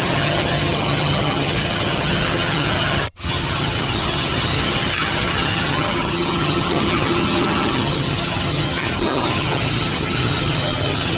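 Large gas burner under a big cooking pot, burning with a loud, steady low rumble. It cuts off suddenly and gives way to a quieter steady background rumble with a few sharp knocks.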